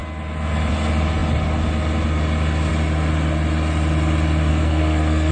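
Compact tractor towing a compost topdresser, its engine running at a steady, even pitch.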